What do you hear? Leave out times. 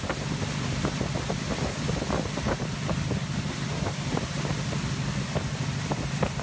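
Motorboat engine running steadily at towing speed, with rushing water, wind on the microphone and many short slaps of water against the hull.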